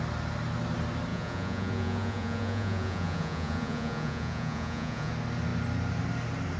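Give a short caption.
Wind buffeting the microphone outdoors: a continuous low rumble that swells and eases.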